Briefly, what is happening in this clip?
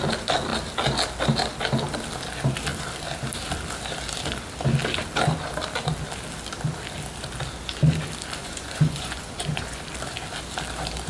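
Silicone-coated whisk stirring flour into egg whites in a glass bowl: faint wet squelching of the thick batter with irregular light taps and knocks of the whisk against the glass, as the mixture turns to smooth financier batter.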